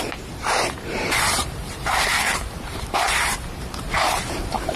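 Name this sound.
mane brushing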